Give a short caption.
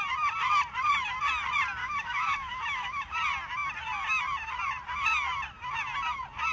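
Many gulls calling at once.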